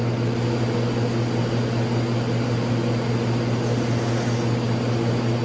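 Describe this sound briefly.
Steady low mechanical hum with a few fixed tones.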